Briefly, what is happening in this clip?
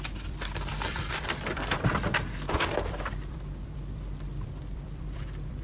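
Paper instruction manual rustling and crinkling as it is handled, unfolded and its pages turned, in bursts of crackly rustles with pauses between them.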